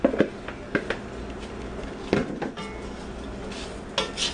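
Raw potato chunks being tipped from a bowl into a soup pot and pushed around with a wooden spoon: a few separate knocks and clatters against the pot and bowl.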